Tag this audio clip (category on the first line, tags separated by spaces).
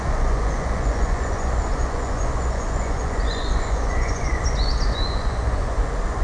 Soundscapes > Nature
phenological-recording raspberry-pi soundscape field-recording nature natural-soundscape alice-holt-forest meadow